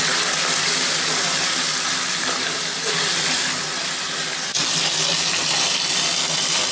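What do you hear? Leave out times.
Sliced onions, tomatoes and green chillies sizzling in hot oil in a kadhai, a steady loud hiss. They are being only lightly sautéed, not cooked through.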